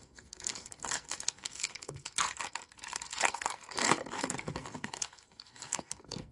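Foil wrapper of a Panini Absolute football card pack being torn open and crinkled in the hands, an irregular crackling that thins out near the end.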